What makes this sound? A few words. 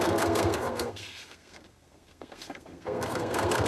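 sewing machine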